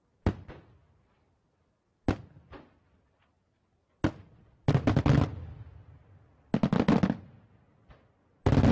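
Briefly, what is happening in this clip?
Daytime aerial fireworks.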